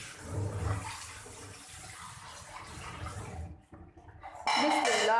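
Soft, even sloshing of thin curry gravy and sev being stirred and ladled; it stops a little before four seconds in, and a woman starts speaking near the end.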